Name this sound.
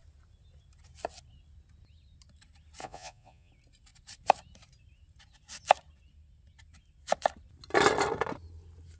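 knife chopping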